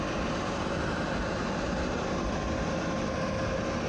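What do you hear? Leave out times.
An engine running steadily at a constant speed, with a low rumble and a steady hum.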